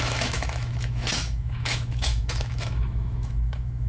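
Small plastic zip-lock bags of Lego pieces crinkling as a hand sorts through them, with sharp clicks of the plastic bricks inside. The loudest click comes just over a second in, and the handling thins out after about three seconds.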